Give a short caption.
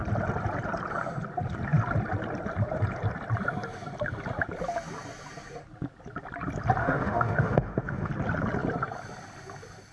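Scuba diver breathing through a regulator underwater.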